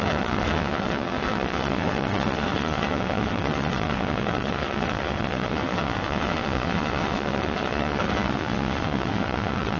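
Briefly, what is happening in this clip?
The six-cylinder Cat diesel engine of a Cat D7G crawler dozer running steadily, heard up close from on the machine during a test run.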